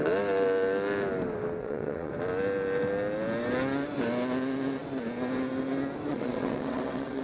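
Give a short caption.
Kawasaki KX250 two-stroke single-cylinder dirt bike engine being ridden, its pitch rising and falling again and again as the throttle is opened and closed.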